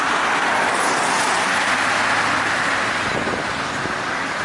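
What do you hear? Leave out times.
Road traffic: cars passing on a nearby road, their tyre and engine noise swelling and fading in several long waves.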